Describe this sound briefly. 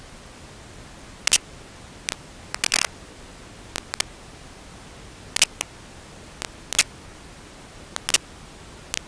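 Scattered sharp clicks and crackles at irregular intervals.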